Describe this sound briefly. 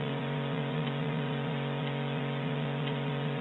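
Steady electrical mains hum with a stack of overtones on the audio feed, close to silence.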